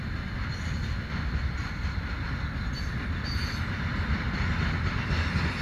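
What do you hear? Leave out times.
Freight train tank cars rolling past close by: a steady low rumble of steel wheels on the rails, with a fainter hiss of wheel noise above it.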